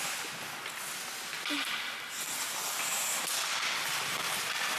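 Ice hockey play: skate blades scraping across the ice under a steady hiss, with a few sharp clacks of sticks and puck, the loudest about one and a half seconds in and again past three seconds.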